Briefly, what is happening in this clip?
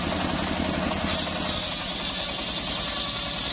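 Homemade engine-driven circular saw bench running steadily, its big blade ripping hardwood planks into rafters, with the engine's fast rhythmic chugging under the whine of the cut.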